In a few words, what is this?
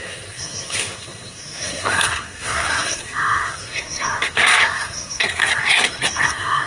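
bird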